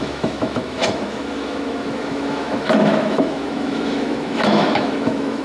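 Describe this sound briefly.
Metal parts of an Ammco 4000 brake lathe's spindle assembly handled and fitted by hand: a few sharp metallic knocks and clacks with a short ring after them.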